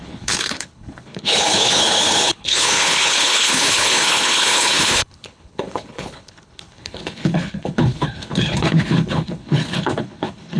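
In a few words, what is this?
drill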